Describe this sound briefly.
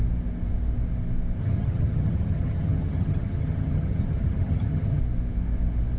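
Steady low hum with a faint hiss: background noise with no distinct sound event.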